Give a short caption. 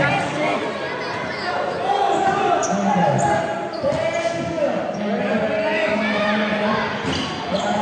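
A basketball bouncing and being dribbled on a hard outdoor court during live play, with sharp impacts scattered through. Continuous talking and calling from players and onlookers runs under it.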